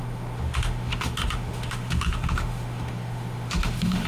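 Computer keyboard typing: keystrokes in a few short bursts with pauses between them.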